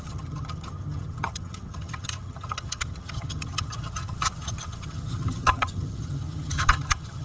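Irregular light clicks and rattles of plastic wire connectors, wire bundles and a small controller box being handled and pushed into an e-bike's frame housing, over a low steady rumble.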